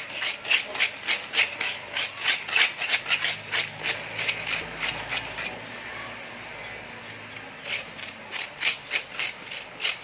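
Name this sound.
spoon scraping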